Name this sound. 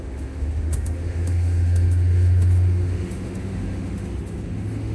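engine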